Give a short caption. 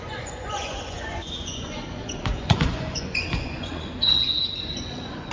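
Volleyball being played in a large, echoing gymnasium: the ball is struck again and again by hands and arms in short sharp hits, and players shout and call out during the rallies.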